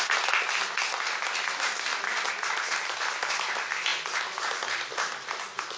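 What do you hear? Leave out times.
Audience applauding.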